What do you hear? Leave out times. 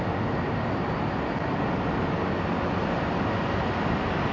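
Steady traffic noise from vehicles on an elevated expressway overhead, a continuous rumble with no breaks.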